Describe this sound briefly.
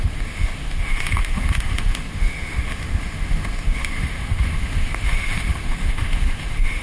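Wind rumbling on a GoPro's microphone as a mountain bike rides fast over a dirt single-track trail, with many small rattles and knocks from the bike going over bumps.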